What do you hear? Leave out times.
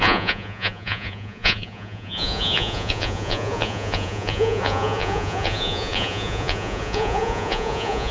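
Birds chirping and calling, with many scattered light ticks and taps.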